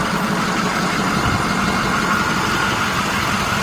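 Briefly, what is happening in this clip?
Ford F-650 medium-duty diesel dump truck idling.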